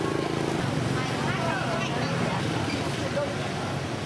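Busy street sound: motor scooter and traffic engines running, with people talking nearby. A close engine drone stands out for about the first second.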